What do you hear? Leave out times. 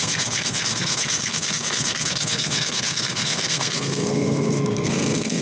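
Sandpaper rubbed back and forth by hand over the orange plastic chain cover of an old Husqvarna chainsaw, a continuous rasping made of quick, even strokes.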